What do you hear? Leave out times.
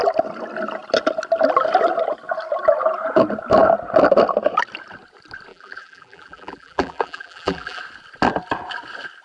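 Muffled underwater sloshing and gurgling picked up through a waterproof camera housing, with many sharp knocks, ending in splashing as a speared carp is brought up to the surface.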